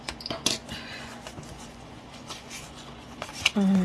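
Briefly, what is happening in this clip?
Paper challenge cards being handled and shuffled on a wooden desk: light rustling with many sharp clicks of card edges.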